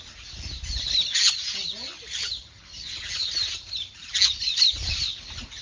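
A flock of green parakeets calling: many short, high chirps and screeches overlapping throughout, with a couple of low rumbles on the microphone.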